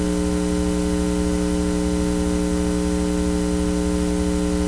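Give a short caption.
Steady electrical hum: several fixed tones over a faint hiss, unchanging, with no other sound.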